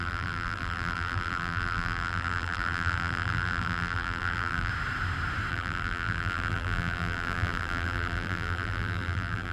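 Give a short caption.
Steady rush of wind over a body-mounted camera's microphone during a fast speedflying descent, with a hissing note that swells and eases several times.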